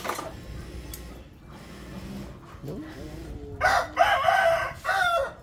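Rooster crowing once, a loud crow in several linked parts about three and a half seconds in, the last part falling in pitch.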